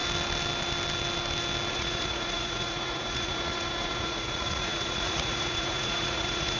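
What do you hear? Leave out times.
Parkzone F-27Q Stryker's electric motor and pusher propeller running, a steady whine with air rushing past.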